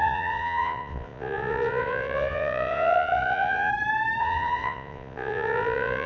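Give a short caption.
Building fire alarm sounding its evacuation signal for a fire drill. It is a slow whoop.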